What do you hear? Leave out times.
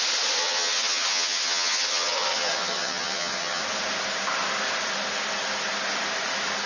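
Steady machinery drone of a Colosio aluminium die-casting machine, with several steady hum tones.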